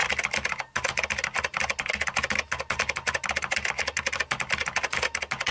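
Computer keyboard typing in a quick run of keystrokes as a terminal command is entered, with a brief pause about half a second in.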